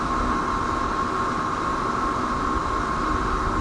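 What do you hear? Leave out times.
Steady background rumble and hiss on an outdoor nest-cam microphone, with a thin constant whine running through it and no bird calls.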